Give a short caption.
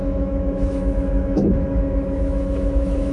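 Steady hum and low rumble of the SpaceX Crew Dragon capsule's cabin equipment, a drone of several fixed tones.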